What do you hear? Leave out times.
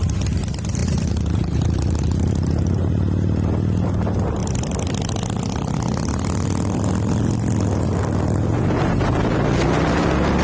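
Motorcycle engine running steadily at road speed, heard from the bike carrying the camera, with wind rushing over the microphone.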